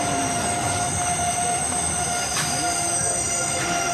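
Local passenger train's steel wheels squealing on the rails, a steady high screech of several pitches held together over the rumble of the running coach, heard from the coach's open doorway.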